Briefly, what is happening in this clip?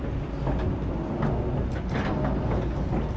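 Kobelco hydraulic excavator's diesel engine running steadily under load, with repeated clanks and knocks of metal and rock as it works the boulders.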